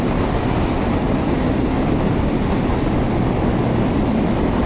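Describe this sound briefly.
Steady wind roar on the microphone of a moving motorcycle, with the Yamaha MT-09's inline three-cylinder engine running underneath at an even cruising speed.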